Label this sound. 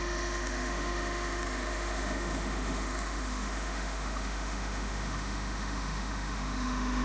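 espresso machine pump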